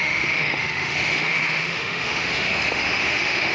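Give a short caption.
Engine of the vehicle being ridden running steadily along a street, with wind noise on the microphone and road traffic around.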